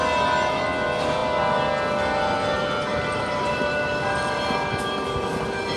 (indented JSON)
{
  "title": "Oslo Rådhus, Oslo, Norvegia - The carillon in Oslo City",
  "date": "2019-08-12 16:00:00",
  "description": "Oslo: The carillon in the Oslo City Hall’s bell tower.",
  "latitude": "59.91",
  "longitude": "10.73",
  "altitude": "18",
  "timezone": "Europe/Oslo"
}